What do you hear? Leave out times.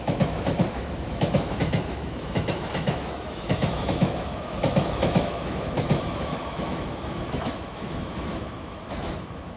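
Keisei AE-series Skyliner express train running through the station at speed: its wheels clack over the rail joints in rapid paired beats, car after car, over a rush of air and running noise.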